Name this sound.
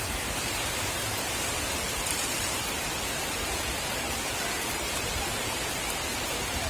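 rain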